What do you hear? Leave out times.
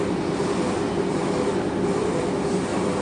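Steady room hum, a low drone that does not change, with no speech.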